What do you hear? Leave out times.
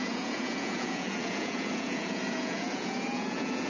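Mitsubishi Fuso dump truck diesel engines running as the trucks manoeuvre.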